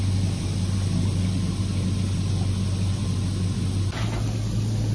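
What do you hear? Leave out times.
Hot tub jets churning the water: a steady rush of bubbling water over a low pump hum, with a few small splashes.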